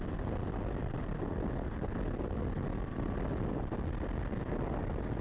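Royal Enfield Interceptor 650's parallel-twin engine running steadily at cruising speed, mixed with heavy wind noise on the microphone.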